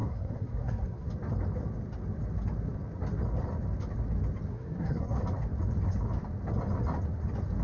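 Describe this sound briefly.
Train running, heard in the driver's cab: a steady heavy rumble with wheel clatter.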